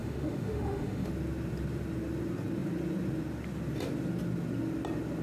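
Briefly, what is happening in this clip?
Hands turning marinated pork belly slices in a metal basin, with a few sharp clicks against the metal.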